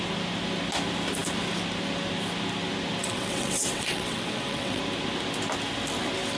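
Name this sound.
pocket knife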